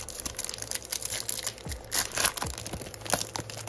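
Crimped plastic wrapper of a 2022 Topps baseball card pack being torn open and crinkled by hand, a run of irregular crackling rips that is loudest about two seconds in.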